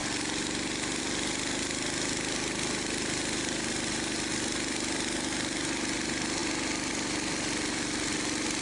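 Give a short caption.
Small engine of a motorized snow tow (motobuksirovshchik) running steadily under way.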